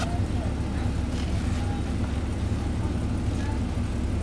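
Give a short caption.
Car engine idling steadily, heard from inside the cabin.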